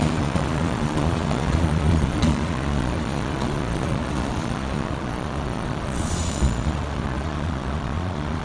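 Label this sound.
train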